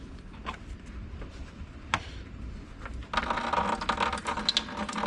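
A few faint clicks as the tractor's coolant drain petcock is worked by hand. Then, about three seconds in, antifreeze starts streaming and splashing into an empty plastic bucket.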